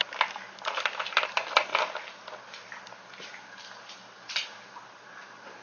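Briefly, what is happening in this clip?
A cat crunching dry dental treats.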